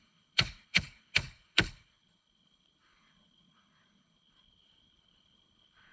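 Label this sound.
hatchet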